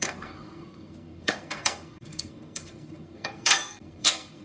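Small metal fasteners clicking and clinking as the linkage rod is undone from an industrial sewing machine's treadle pedal: a scatter of light clicks, then two sharper clinks near the end, the first with a brief metallic ring.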